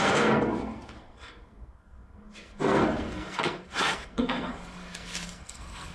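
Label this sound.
sheet metal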